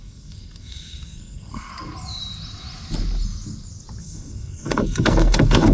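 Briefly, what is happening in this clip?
Knocks and thumps of gear being handled in a small fishing boat.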